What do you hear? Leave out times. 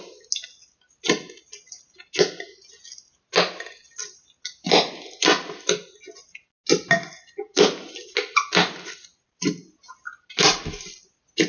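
Thick glossy slime being squished and kneaded by hand, giving a string of short, irregular clicks and pops.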